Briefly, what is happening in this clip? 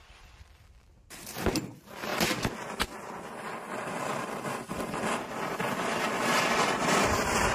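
A ground chakkar (spinner firework) hissing steadily as it throws a jet of flame and sparks.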